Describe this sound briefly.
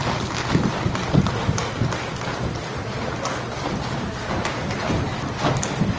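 A ridden horse's hooves striking loose dirt arena footing in a quick, uneven run of hoofbeats as it moves around the ring.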